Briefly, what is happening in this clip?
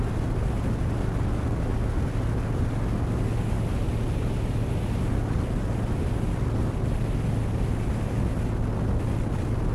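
Harley-Davidson V-twin motorcycle cruising steadily at highway speed. A constant low engine drone sits under heavy wind rush on the microphone.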